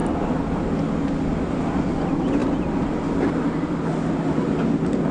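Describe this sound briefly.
Steady mechanical drone of machinery running on a jet flight line.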